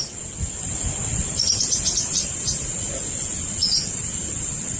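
Steady high-pitched drone of crickets and other insects, with a few short high chirps scattered through.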